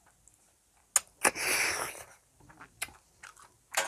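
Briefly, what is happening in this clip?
Close-miked mouth sounds of someone eating rice by hand.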